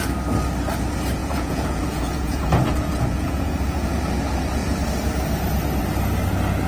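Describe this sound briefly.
Cat 349D hydraulic excavator's diesel engine running steadily under load among other heavy diesel quarry machines.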